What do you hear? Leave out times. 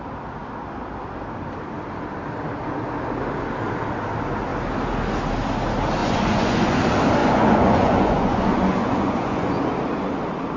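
A road vehicle drives past.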